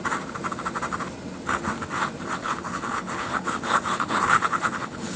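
Pastel pencil rubbed quickly back and forth over Pastelmat paper to blend the pastel, heard as faint, rapid scratching strokes with a short pause about a second in.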